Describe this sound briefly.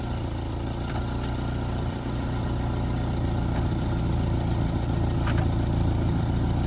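Peugeot 405 sedan's engine idling steadily just after being started.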